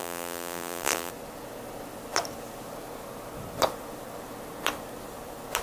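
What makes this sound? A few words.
mouth clicks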